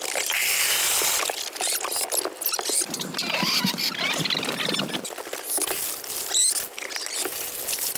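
Water gushing from an IBC tote's tap into a plastic bucket, cutting off abruptly about a second in. After that come scattered faint clicks and light rustling.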